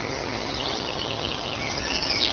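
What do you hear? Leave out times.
Outdoor ambience: a steady low rushing noise.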